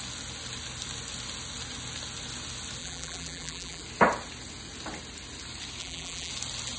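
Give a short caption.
Diced zucchini, red onion and garlic frying in oil in a frying pan, a steady sizzle.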